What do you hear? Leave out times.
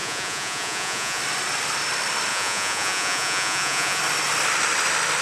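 Diesel tractor engine running steadily, loud, with a low even hum and no revving.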